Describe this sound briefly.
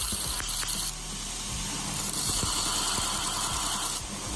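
Clicks and scrapes of a steel bolt being handled.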